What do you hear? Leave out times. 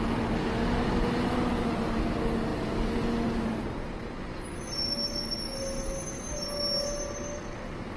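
A diesel city bus running close by amid street traffic.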